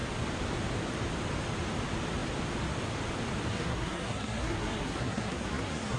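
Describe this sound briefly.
Water pouring over a low mill-dam spillway, a steady rush.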